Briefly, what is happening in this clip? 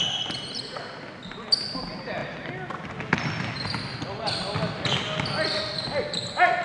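Live basketball play on a hardwood gym floor: the ball being dribbled, short high sneaker squeaks, and players' voices calling out, all echoing in a large gymnasium.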